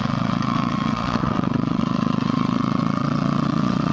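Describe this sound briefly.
BCS 850 walk-behind tractor's engine running steadily while driving a Berta rotary plow through sod.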